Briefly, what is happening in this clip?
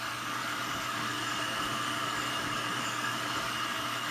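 Anycubic i3 Mega 3D printer running a print: its stepper motors whine in several steady tones over the hiss of its cooling fans.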